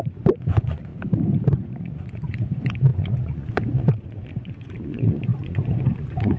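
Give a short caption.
Muffled underwater sound from a submerged camera in shallow sea: a low rumble of moving water, dotted with scattered clicks and knocks.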